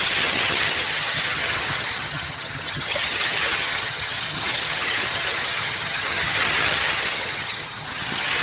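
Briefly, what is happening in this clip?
Surf washing on a beach.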